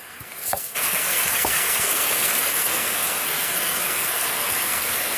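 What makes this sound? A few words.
creek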